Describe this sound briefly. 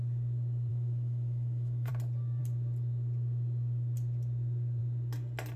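Industrial straight-stitch sewing machine motor humming steadily while the needle is not stitching. A few scattered sharp clicks come over the hum.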